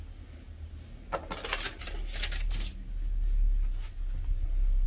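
Hands handling the tablet and its cardboard box packaging: a burst of rustling and scraping between about one and three seconds in, over a steady low hum that grows louder near the end.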